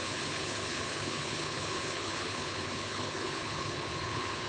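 Milk tea sizzling and boiling up around a heated clay cup (kulhad) in a pan, frothing over the cup with a steady hiss.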